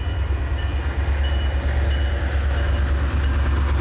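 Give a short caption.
Diesel-hauled bilevel commuter trains passing.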